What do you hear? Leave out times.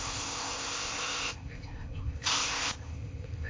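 Gravity-feed airbrush spraying paint in sharp on-off bursts of hiss.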